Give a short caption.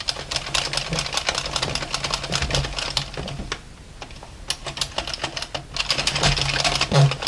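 Addi Professional 22-needle circular knitting machine being hand-cranked.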